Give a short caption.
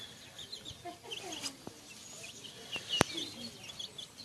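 Young chickens peeping, many short high cheeps repeating throughout.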